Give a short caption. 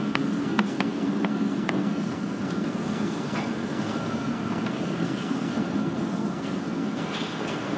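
Commercial kitchen noise.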